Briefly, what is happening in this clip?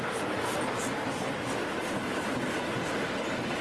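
A steam-hauled passenger train comes up and passes close by, its wheels clattering in a steady rhythm over the rail joints.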